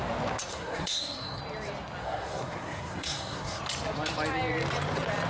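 Steel fencing swords striking together several times in sharp metallic clashes; the strongest, about a second in, rings on briefly with a high tone. Voices murmur in the background.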